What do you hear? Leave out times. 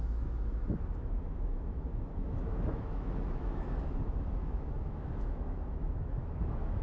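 A car driving along a road: a steady low rumble of engine and tyres with road noise, swelling louder now and then.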